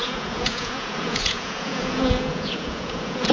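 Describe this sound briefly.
Honeybees buzzing in a steady, dense hum around an opened hive, with scattered sharp clicks and knocks of wooden hive frames and boxes being handled.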